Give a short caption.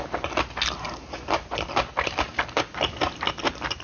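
Close-miked crunchy chewing of bibimbap made with crisp aged-cucumber (nogak) salad.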